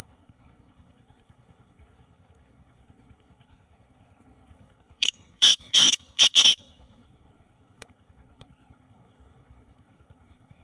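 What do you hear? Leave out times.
Black francolin calling.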